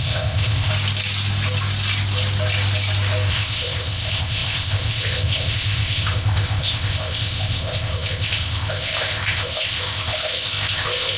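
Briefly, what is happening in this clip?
Garden hose spraying and splashing water over a dog's coat and a wet patio, with a steady low hum underneath throughout.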